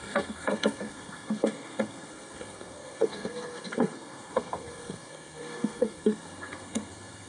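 Wooden hive frames knocking and clacking against each other and the hive box as they are slid apart and lifted out of an empty new hive body: a string of light, irregular wooden knocks.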